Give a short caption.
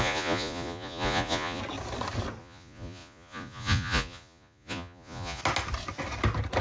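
Long fingernails tapping, clicking and scratching on a cardboard advent calendar box, with the rustle of cardboard and a small paper card being handled as a door is opened and its contents taken out. Many quick, irregular taps run throughout.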